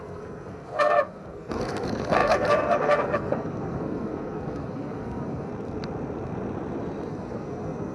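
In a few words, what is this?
bicycle brakes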